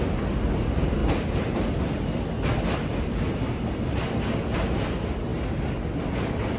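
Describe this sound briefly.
New York City subway train running past close by on the steel bridge tracks: a loud, steady rumble of wheels on rail, with irregular clacks as the wheels cross rail joints.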